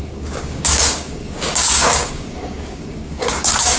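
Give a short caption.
Wirehaired pointing griffon snorting and sniffing in a series of short, noisy bursts, some single and some in quick clusters, with quiet pauses between.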